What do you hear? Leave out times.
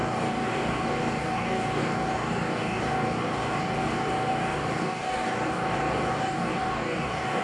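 A motor running with a steady, unchanging hum.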